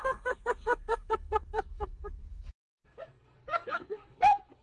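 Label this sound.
dog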